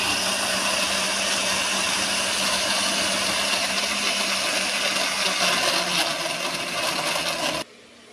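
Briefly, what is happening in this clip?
Countertop electric blender running at full speed, puréeing tomato, onion, garlic and red pepper into a paste.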